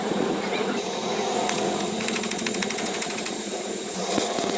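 Steady whirring and hiss of metalworking on a steel C-clamp, with a run of rapid crackling clicks in the middle.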